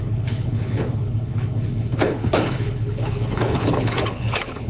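An idling truck engine hums steadily under scraping and knocking from a large cardboard box being slid across a wooden pallet and the trailer floor. The scrapes and knocks come mostly in the second half.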